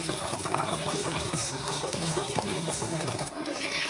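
Spiced biryani base of masala and water boiling hard in a pot on the stove, a dense bubbling and crackling.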